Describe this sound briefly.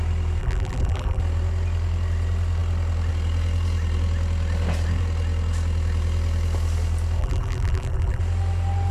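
Caterpillar 305.5E2 mini excavator's diesel engine running steadily under work.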